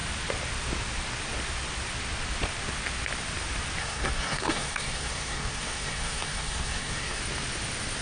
walk down the seasonal dry spring bed